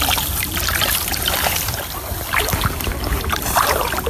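Shallow water trickling, with light splashes and small scattered clicks.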